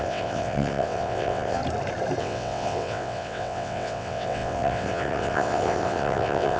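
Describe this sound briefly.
Underwater sound of a scuba diver's regulator breathing: steady bubbling and gurgling of exhaled air, muffled through a waterproof camera housing, with a few small clicks.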